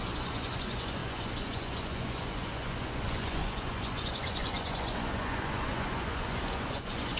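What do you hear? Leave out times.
Small songbirds chirping: many short high call notes and a few brief trills scattered throughout, over steady background noise.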